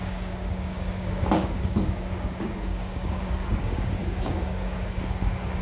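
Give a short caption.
Carpet-extraction wand hissing as it is pulled across wet carpet, with a steady low hum of the machine underneath.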